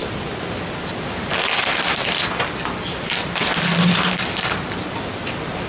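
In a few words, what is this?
plastic bag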